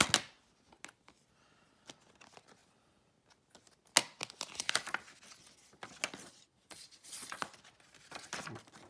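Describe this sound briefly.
Handling a plastic Blu-ray case and its paper inserts.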